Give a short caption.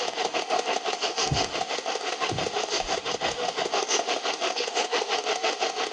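A steady machine-like whirr with a fast, even pulse, like a small motor running without a break.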